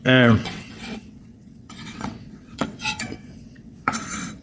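Several light clinks and knocks of kitchen utensils, a knife and metal pan against a wooden cutting board, spaced irregularly over a few seconds.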